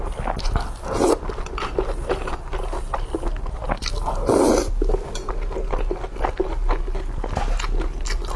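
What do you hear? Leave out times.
Close-miked chewing and biting of spicy hot pot meat.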